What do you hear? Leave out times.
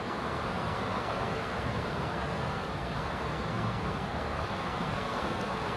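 Steady background hiss and rumble, even throughout, with a few faint high ticks.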